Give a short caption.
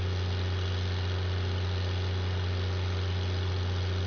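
Six-cylinder stationary diesel engine running steadily at constant speed under load, driving a 3300 gpm center pivot irrigation pump.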